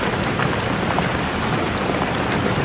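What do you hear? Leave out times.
Steady rain, an even hiss with many scattered individual drop taps.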